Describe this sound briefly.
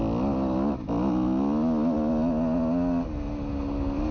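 Kawasaki KX250F motocross bike's four-stroke single-cylinder engine revving hard.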